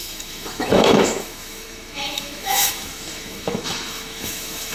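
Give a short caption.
Scattered light knocks and rustles from objects being handled.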